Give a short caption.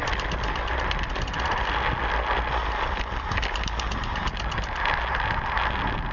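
Wind buffeting the microphone of a handlebar-mounted camera on a road bike at racing speed, a steady rumble. Short clicks and rattles from the bike and camera mount run through it.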